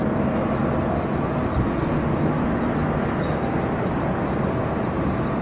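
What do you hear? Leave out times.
Steady low drone of distant ship engines carrying across the harbour water, with a few faint high chirps now and then.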